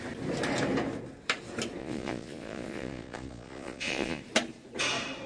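Plastic clicks and rattling of network keystone jacks being handled and snapped into a patch panel. Several sharp clicks come between quieter handling noise, the loudest about four and a half seconds in.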